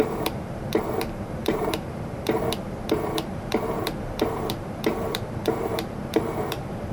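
JBC solder feeder's motor and drive rollers pushing solder wire in short repeated feed steps. Each step is a click, a brief whirr and a second click, coming about once every three-quarters of a second. The wire is now feeding through repeatably without jamming.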